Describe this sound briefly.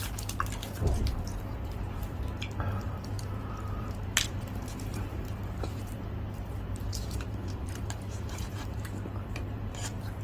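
Close-miked biting, chewing and crunching of a crispy deep-fried chicken leg quarter.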